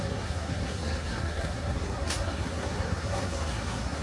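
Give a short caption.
Steady city street noise: a continuous low rumble of road traffic.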